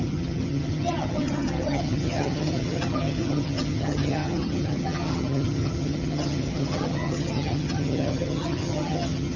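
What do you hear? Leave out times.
Steady low drone from the hibachi grill's ventilation, with a constant murmur of voices from the surrounding tables.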